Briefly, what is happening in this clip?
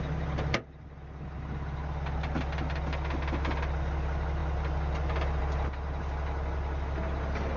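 Mack E7-350 inline-six diesel engine idling steadily, heard from inside the truck's cab.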